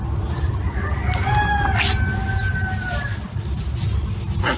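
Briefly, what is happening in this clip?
Farm animal calls.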